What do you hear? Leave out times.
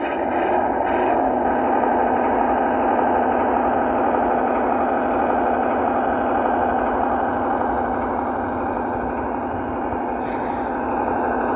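Engine sound of a 1:12 scale Cross RC ZIL-131 model truck: a steady V8 truck-engine drone from the model's sound module.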